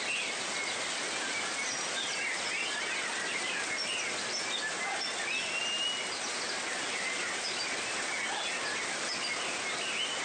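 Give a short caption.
Caged white-rumped shamas singing, many short overlapping chirps and whistles at once, over a steady hiss of heavy rain on a metal roof.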